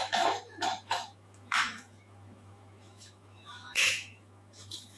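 Clicks and clacks of a battery charger's clamps and leads being handled and clipped onto the terminals of a 12-volt lead-acid battery, then a single knock about four seconds in as the charger is set down, over a faint steady low hum.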